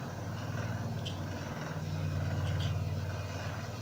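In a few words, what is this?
drone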